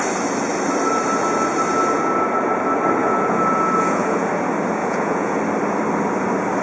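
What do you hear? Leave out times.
Subway train running in over curved track and points.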